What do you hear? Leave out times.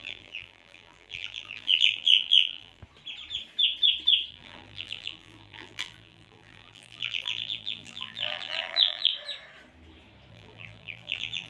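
Ducklings peeping.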